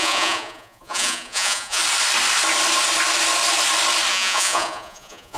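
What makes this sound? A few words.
power drill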